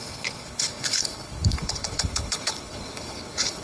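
Crisp plastic crackling from a bag of dried apple chips being handled as the last chip is taken out: a few scattered crackles, then a quick run of about six about two seconds in, over dull handling thumps.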